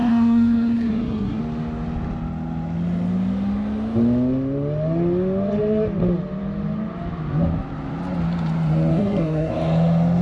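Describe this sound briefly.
Ferrari 458's naturally aspirated V8 accelerating hard, the revs climbing in several rising sweeps with gear changes between them, with steadier stretches of engine note between the pulls.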